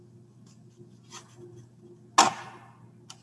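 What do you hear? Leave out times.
A few faint taps and clicks.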